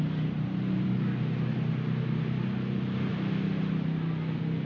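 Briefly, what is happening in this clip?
Steady wind and surf noise on the microphone.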